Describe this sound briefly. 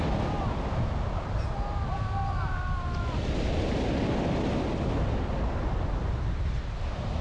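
Surf breaking and washing up a sandy beach.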